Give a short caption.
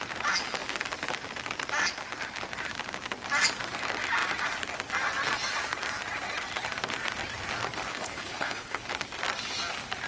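A flock of domestic geese calling on and off, their calls coming repeatedly throughout.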